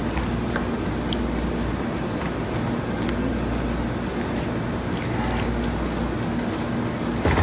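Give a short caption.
Tomato, onion and carrot zazharka simmering in a frying pan with a steady low hiss while a silicone spoon stirs it, making wet squishing sounds.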